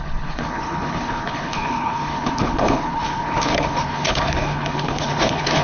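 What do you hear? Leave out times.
Clear plastic egg crate being handled: scattered clicks and crinkles of thin plastic, over a faint steady hum.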